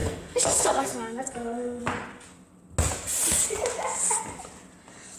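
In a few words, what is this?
voices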